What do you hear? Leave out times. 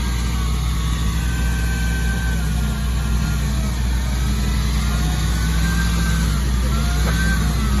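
Ferrari 250 GTO's V12 engine running at low revs, its pitch rising and falling slightly.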